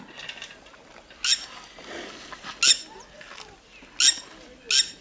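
Red-wattled lapwing giving four short, sharp, high-pitched calls, spaced about a second apart.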